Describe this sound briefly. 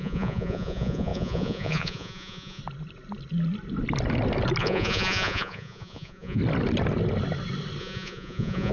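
Scuba diver breathing through a regulator underwater.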